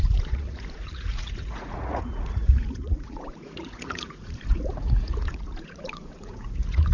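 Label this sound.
water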